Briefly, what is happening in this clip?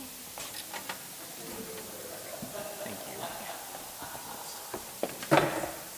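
Percussion gear and other stage items being handled and set down: scattered knocks and clatters.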